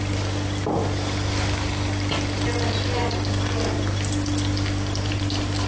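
A spoon stirring a soft, wet dough mixture in a stainless steel pot, with faint squelching and small crackling ticks over a steady low hum. One sharp, louder knock comes about half a second in.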